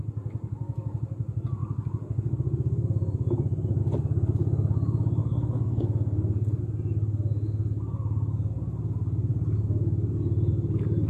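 Small boat engine running steadily with an even, rapid low putter, growing louder about two seconds in and holding there.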